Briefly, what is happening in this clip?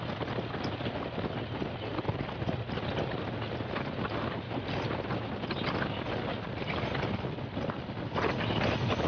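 Passenger train running along the track.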